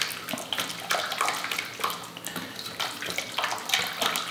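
Silicone-coated wire whisk beating thin liquid gravy in a stainless steel saucepan: quick, repeated sloshing and splashing strokes, several a second, as the beef-stock mixture is whisked smooth.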